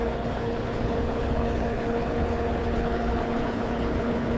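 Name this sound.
cooling fan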